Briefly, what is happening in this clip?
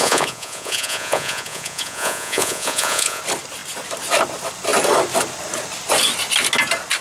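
Replacement alternator being worked down into a 2004 Toyota Tacoma 2.4 L four-cylinder's engine bay: irregular metal clinks, knocks and scraping as it is shifted and bumped into position.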